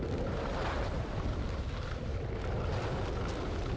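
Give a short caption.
Wind buffeting the microphone of a downhill skier, a loud steady rumble.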